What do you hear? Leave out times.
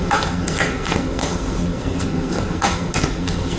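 Tarot cards being handled and shuffled.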